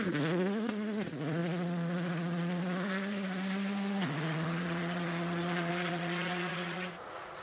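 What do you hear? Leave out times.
Škoda Fabia rally car's turbocharged four-cylinder engine driven hard on a gravel stage, its revs climbing and dropping through gear changes, with gravel and tyre noise underneath.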